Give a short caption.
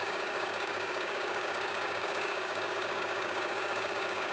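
Usha Janome Allure electric sewing machine running steadily, sewing a triple straight stitch (reinforced stitch) through fabric.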